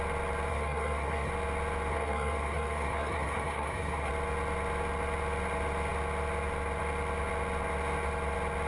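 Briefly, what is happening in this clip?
Ultralight trike's engine and pusher propeller running at a steady cruise setting in flight, a constant drone that holds one pitch throughout.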